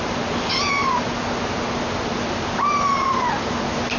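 Kitten mewing twice: high calls that fall in pitch at the end, the second longer than the first. A sharp click comes near the end.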